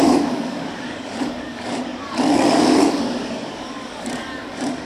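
Blown and turbocharged Detroit Diesel 16V92 two-stroke V16 in a burnout truck running hard with its rear tyres spinning. The engine note swells louder at the start and again about two and a half seconds in.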